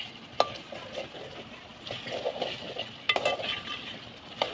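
Metal ladle stirring and scraping chicken curry in a metal pot as the masala is fried until the oil separates. The ladle clinks sharply against the pot about half a second in, again a little after three seconds, and near the end; the first clink is the loudest.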